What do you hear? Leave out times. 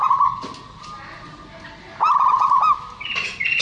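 Zebra dove (perkutut) cooing.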